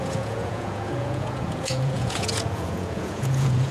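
Hand pruning shears snipping an avocado budwood shoot from the tree: one sharp snip about two seconds in, then a few softer clicks.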